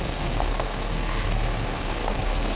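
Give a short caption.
A hooked perch splashing at the water's surface while a fishing reel is wound in.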